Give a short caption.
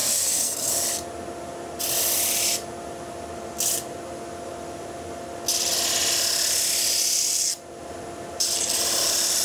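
Disc sander running with a steady hum while a small wooden fish cut-out is pressed against the abrasive disc again and again.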